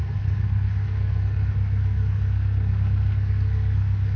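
Narrowboat's engine running steadily, a low, even hum.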